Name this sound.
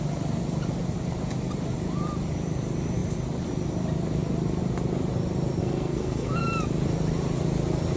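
baby monkey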